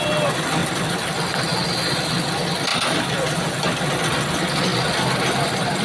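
Heavy crane truck's diesel engine running steadily, with a single sharp knock about two and a half seconds in.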